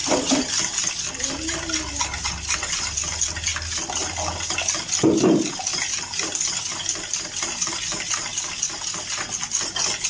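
Two raw eggs being beaten with a fork in a bowl: rapid, steady clicking of the fork against the bowl with the egg sloshing. There is a single louder knock about five seconds in.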